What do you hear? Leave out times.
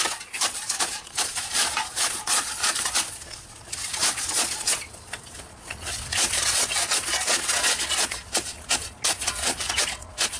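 Two spades chopping up and down in a galvanised metal bucket, crushing and grinding lumps of damp biochar in rapid, continuous strokes.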